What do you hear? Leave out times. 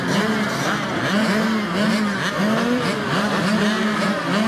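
Several small youth dirt bike engines revving together at a motocross starting gate, their throttles blipped up and down over and over while the riders wait for the gate to drop.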